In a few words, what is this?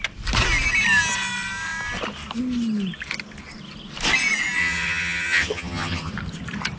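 fishing reel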